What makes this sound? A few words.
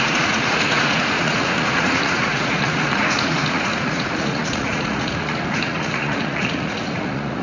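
applause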